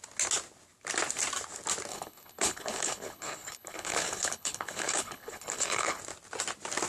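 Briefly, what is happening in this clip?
Cardboard and packaging crinkling and tearing as a door of a cardboard toiletry advent calendar is opened by hand, in three bouts with short quiet pauses between.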